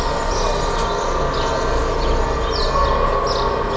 Triq San Girgor, Żejtun, Malta - prayer and procession in the streets
sound of prayer during a procession, amplified by many permanent speakers in the strests.
(SD702, DPA4060)
7 April 2017, 18:10